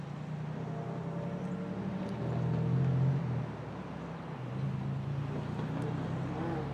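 Low, steady engine drone with a strong hum, swelling to its loudest about two and a half seconds in and then easing off.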